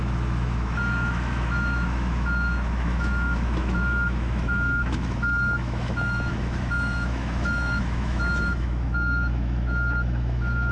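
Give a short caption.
John Deere 60G mini excavator's diesel engine running steadily.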